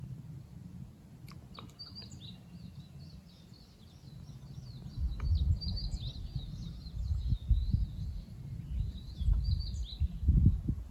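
Small birds chirping and twittering repeatedly in the background, with gusts of wind buffeting the microphone as a low rumble from about halfway, strongest near the end.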